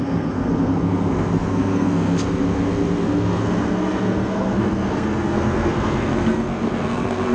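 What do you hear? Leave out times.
Onboard sound of an SK Lite modified race car's engine running at racing speed, its pitch rising and falling over and over through the laps.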